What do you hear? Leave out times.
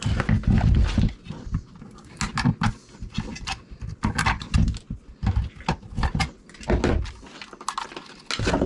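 Diagonal cutters snipping the wires and connectors off a vacuum cleaner motor, with irregular clicks, snaps and the clatter of hand tools and wire offcuts set down on the cart's tray.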